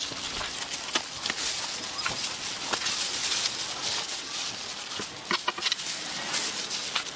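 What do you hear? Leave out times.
Crackling and crunching of the charred, crisp skin of a charcoal-roasted whole crocodile as gloved hands tear it open and a knife cuts into it, with many small sharp snaps.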